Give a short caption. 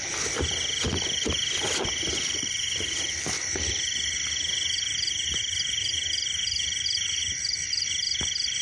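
Night-time chorus of crickets and other insects, several steady high trills at once, one of them pulsing.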